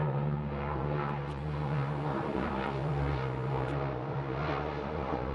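Aeroplane flying overhead with a steady engine drone that drops in pitch a little past halfway as it passes.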